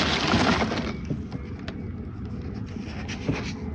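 Plastic carrier bag rustling as a hand digs into it, loudest in the first second. This is followed by faint scattered clinks and ticks of old coins and metal finds being moved about inside the bag.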